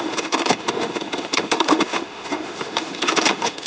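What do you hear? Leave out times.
Metal hand tools and small hardware clinking and rattling against the copper tubing and fittings of a heat pump's indoor coil.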